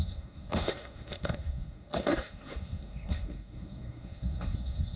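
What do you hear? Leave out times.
A few sharp chopping knocks at irregular intervals.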